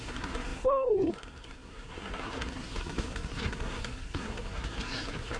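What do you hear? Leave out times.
Yeti mountain bike running fast down a dirt singletrack: steady tyre and trail rattle with wind on the microphone.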